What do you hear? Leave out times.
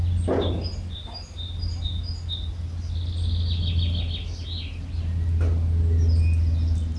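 Small birds chirping and singing in short repeated phrases, over a steady low rumble.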